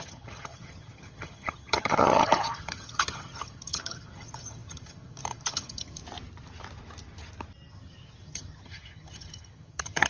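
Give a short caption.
Banana flower being cleaned by hand: irregular crisp snaps, cracks and tearing as the bracts are peeled back and the floret clusters are pulled off, over a faint steady low hum.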